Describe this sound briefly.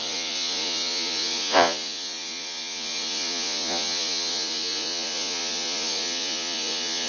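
A squared timber being handled and shifted on the steel bed of a Wood-Mizer LT15 band sawmill.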